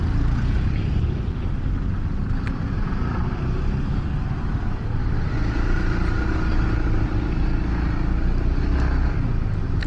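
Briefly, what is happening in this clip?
Onboard sound of a Honda Forza 350 scooter being ridden in traffic: steady engine and road rumble.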